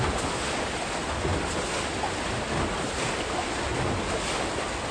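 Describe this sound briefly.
Archimedes screw hydro turbine turning, its outflow rushing and churning steadily into the river.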